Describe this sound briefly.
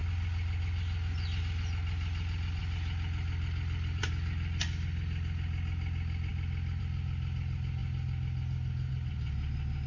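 Dodge Ram 2500 pickup's engine idling steadily in neutral.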